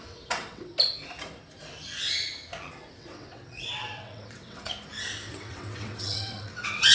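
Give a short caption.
Rainbow lorikeets giving irregular harsh squawks and short screeches.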